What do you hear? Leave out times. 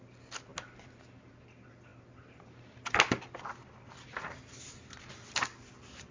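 Glossy pages of an oversized hardcover comic book being turned by hand: paper rustling and swishing with soft clicks and taps.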